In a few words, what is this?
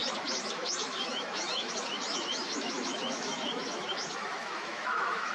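bird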